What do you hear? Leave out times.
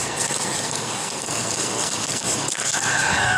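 A rooster crowing.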